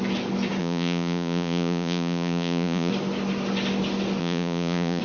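A dog's paws and claws and a person's footsteps pattering with irregular light ticks on interlocking foam floor mats as the dog walks at heel. A steady low hum runs underneath.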